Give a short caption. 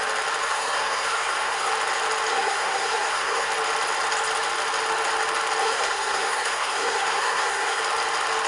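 Film projector running with a steady mechanical whirr, with no other sound over it.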